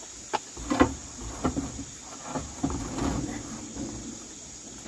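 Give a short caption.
A corrugated roofing sheet is handled on a wooden coop frame, giving scattered knocks and scrapes.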